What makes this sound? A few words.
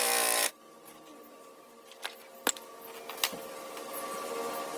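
impact wrench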